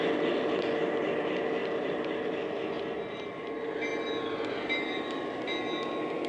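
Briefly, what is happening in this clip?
Lionel Legacy GP20 O-gauge model locomotive running on three-rail track.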